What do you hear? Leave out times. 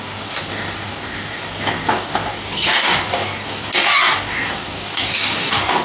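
Flat metal spatula scraping and stirring chickpeas and potato chunks in a stainless-steel pot, in a series of separate scraping strokes, over a low steady sizzle of the cooking food.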